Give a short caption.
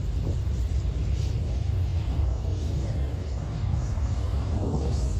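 Boeing 737-400's CFM56 turbofan engines running at takeoff power as the airliner rolls down the runway: a steady, heavy low rumble.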